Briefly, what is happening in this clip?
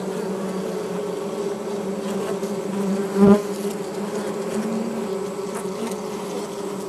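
Steady, dense hum of a honeybee colony heard from inside a top bar hive, many bees buzzing at once as foragers fly in through the entrance holes.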